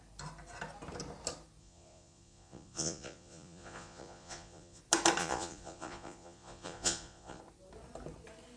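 Handling noise of scale model car chassis parts being fitted together by hand: scattered light clicks, taps and rubbing of the parts against each other, with a louder clatter about five seconds in.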